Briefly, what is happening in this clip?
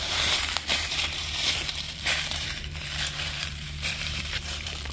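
Footsteps crunching through thick dry leaf litter on a forest floor, a crunch with each step at a steady walking pace.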